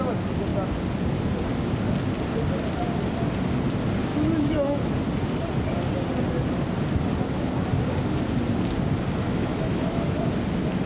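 Flash-flood torrent of muddy water rushing through a town street: a loud, steady, unbroken rush of water.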